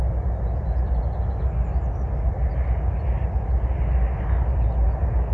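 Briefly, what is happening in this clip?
Open-air field ambience: a steady low rumble with faint, high bird chirps scattered through it.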